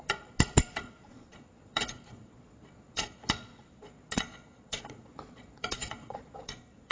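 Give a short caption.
Steel spanner clinking against a nut and threaded rod in short, irregular strokes, some in quick clusters, as the nut is turned a little at a time on a threaded-rod puller drawing a king pin bush into a tractor's front axle.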